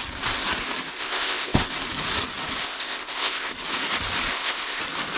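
Plastic oven bag crinkling and rustling as it is gripped and pulled open with kitchen tongs, with a faint click about one and a half seconds in.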